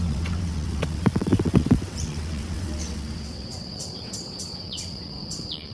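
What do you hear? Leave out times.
Birds chirping in short falling calls.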